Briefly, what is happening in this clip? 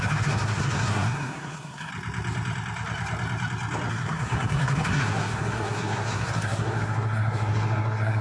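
Mini tractor loader's engine running steadily as it lifts and tips soil into a trolley.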